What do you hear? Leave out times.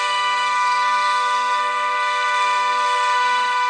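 Federal Signal 2T22 dual-tone outdoor warning siren sounding a steady alert: a loud, constant two-note chord held at full pitch, swelling slightly in loudness now and then.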